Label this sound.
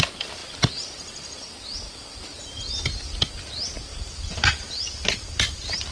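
chopping tool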